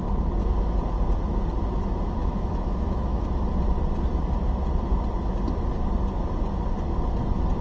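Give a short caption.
Steady low engine and road noise of a car in slow traffic, heard from inside the cabin.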